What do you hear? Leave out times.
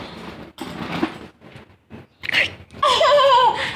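A toddler's wordless vocal sounds.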